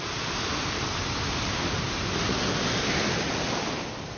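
Sea waves washing over a rocky shore: a rushing noise that swells to a peak about two and a half seconds in and eases off near the end.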